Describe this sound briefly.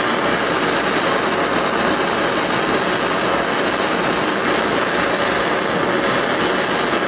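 Handheld gas torch flame burning with a steady rushing noise as it heats a copper cable lug so that solder is drawn into the wire.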